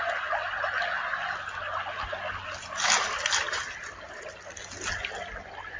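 Shallow creek water running over a riffle, a steady trickling rush that grows fainter toward the end, with a brief louder rustle about three seconds in.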